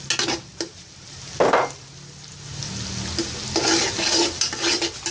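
Minced garlic and onion sautéing in melted butter in a large aluminium pot, sizzling while a flat spatula stirs and scrapes against the pot, with one louder scrape about one and a half seconds in. The sizzle thickens over the last couple of seconds.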